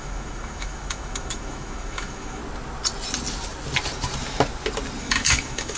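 Soldering iron tip scrubbed in a brass-wool tip cleaner, a dense scratchy clicking rustle, followed by a single sharp click as the iron is set down near the end.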